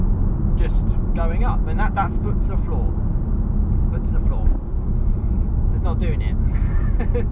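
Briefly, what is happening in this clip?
Cabin sound of a VW MK7 Golf R's turbocharged four-cylinder engine under road noise. After a steady cruise.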